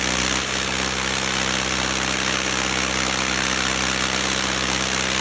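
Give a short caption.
Hindustan 60 tractor's diesel engine running steadily.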